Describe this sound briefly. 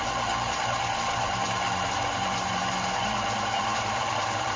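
Grizzly manual vertical milling machine face-milling a 6061 aluminum block: a steady machine hum with a constant whine as the spinning face mill cuts across the surface.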